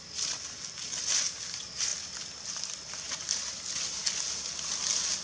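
Outdoor ambience: a steady low wind rumble on the microphone under a high hiss that swells and fades, with a few short crackles of dry leaves as a macaque shifts about. The sound cuts out abruptly near the end.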